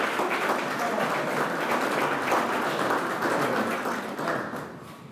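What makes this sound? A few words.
applause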